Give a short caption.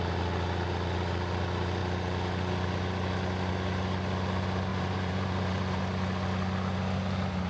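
Diesel engine of a Ford FW-60 articulated four-wheel-drive tractor running steadily under load as it pulls a cultivator through ploughed soil: a loud, even, deep drone.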